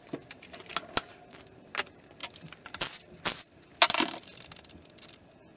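Metal hand tools clinking and clanking as the torque wrench and clutch locking tool come off a motorcycle's clutch hub: irregular sharp knocks, with a short metallic clatter about three and a half seconds in.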